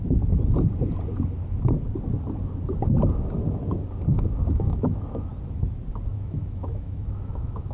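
A Feelfree Lure 11.5 plastic sit-on-top fishing kayak being launched from the shallows: irregular knocks and bumps on the hull as it is boarded and pushed off, over a low steady rumble.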